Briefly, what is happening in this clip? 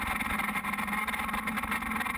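Formula Speed 2.0 open-wheel race car's engine idling steadily while the car sits still.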